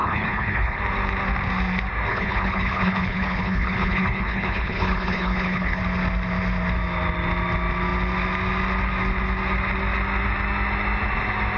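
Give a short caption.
Motorcycle engine running hard at steady road speed, its pitch drifting slowly up and down with the throttle through the bends, under heavy wind rush on the microphone.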